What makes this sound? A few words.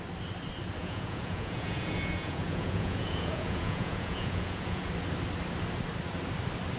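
background noise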